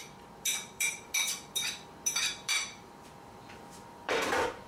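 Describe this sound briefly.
Metal cutlery clinking and scraping against a ceramic plate and bowl as grated cucumber is scraped off the plate and stirred into a yogurt dressing: irregular clusters of short, sharp clinks.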